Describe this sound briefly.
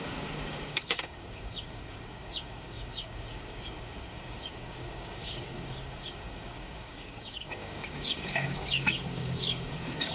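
Small birds chirping, short high calls over and over.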